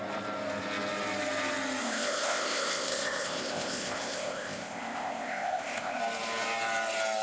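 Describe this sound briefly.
Waterski racing boats' engines running at high revs as the boats speed past, the engine note rising and falling in pitch.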